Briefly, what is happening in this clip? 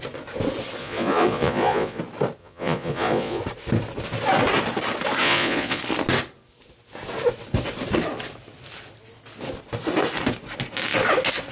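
Fingernails scratching, picking and rubbing at inflated latex balloons, with a few sharp pops standing out as the loudest sounds.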